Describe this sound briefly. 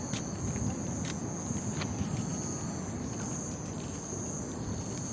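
Night insects chirring steadily at a high pitch over a low background rumble, with a few faint clicks.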